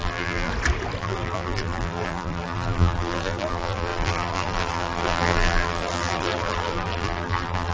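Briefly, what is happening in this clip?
River current rushing steadily, with wind gusting on the microphone in a low rumble.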